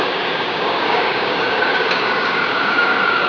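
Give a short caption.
Bucharest Metro M5 train running through a tunnel, heard from inside the car: a loud, steady rush of wheels and running gear.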